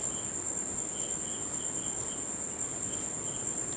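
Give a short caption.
Crickets chirping in short chirps repeated in small groups, over a steady high-pitched whine.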